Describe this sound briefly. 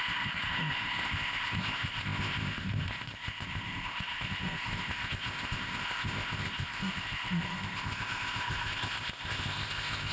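Vaterra Twin Hammers electric RC truck driving through grass, heard from a camera mounted on the truck: a steady high whine over a constant rough rumble of the chassis and tyres.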